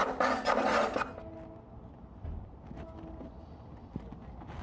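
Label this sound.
hacksaw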